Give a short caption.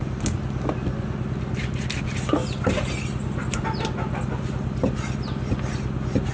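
Knife cutting long beans by hand, the pieces dropping into a steel bowl.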